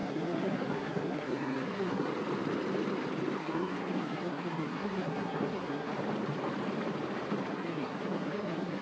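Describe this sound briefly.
Water rushing steadily through the concrete channel of a salmon hatchery's fish ladder.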